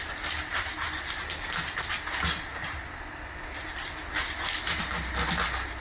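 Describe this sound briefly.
A chef's knife slicing through crisp fried tofu-skin rolls on a wooden cutting board: faint, irregular crackling of the crust, with light taps of the blade on the board.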